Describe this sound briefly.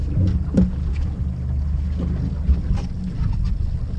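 Small boat's outboard motor running at slow trolling speed, a steady low hum throughout, with water washing against the aluminium hull. A few knocks from the boat.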